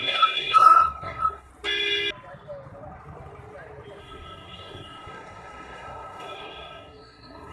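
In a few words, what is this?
vehicle horn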